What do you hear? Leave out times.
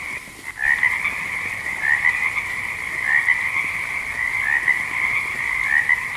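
Chorus of frogs croaking, many calls overlapping.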